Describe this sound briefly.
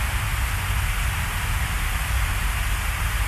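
Steady background noise ambience: an even hiss with a deep rumble beneath it, unchanging throughout.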